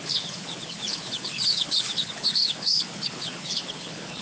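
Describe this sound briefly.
Young chicks peeping: runs of short, high peeps.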